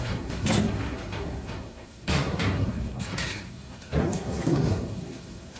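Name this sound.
pen gate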